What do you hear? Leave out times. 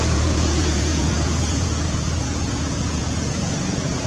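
A motor vehicle engine running, with a rushing noise over a steady low hum.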